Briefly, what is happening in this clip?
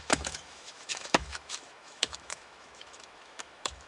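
Wood cracking.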